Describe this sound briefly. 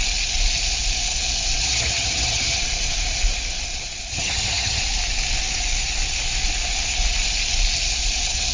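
Carbonated water fizzing: a steady, even hiss of many small bursting bubbles.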